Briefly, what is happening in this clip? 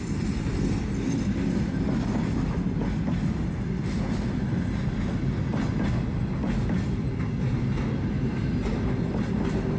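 Container flatcars of a freight train rolling past.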